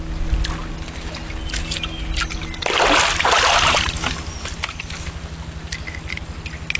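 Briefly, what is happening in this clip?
Water sloshing and splashing.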